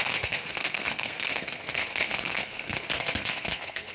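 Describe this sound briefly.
Firecrackers and fireworks going off nonstop at close range, a dense crackle of rapid sharp bangs with no pause.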